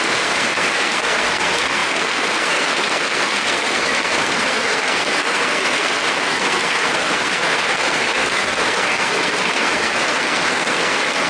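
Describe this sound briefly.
Heavy rain falling steadily on a roof: a dense, even patter with scattered louder drops.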